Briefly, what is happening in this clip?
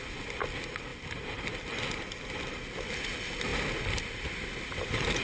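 Gale-force wind buffeting the microphone over the steady rush of breaking seas washing past a sailing yacht's hull, with a few louder surges of rushing water. Scattered sharp clicks and knocks come through throughout.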